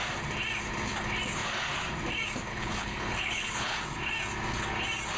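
Machinery running with a steady engine hum, with a higher-pitched sound repeating about once a second, the regular cycle of a working machine.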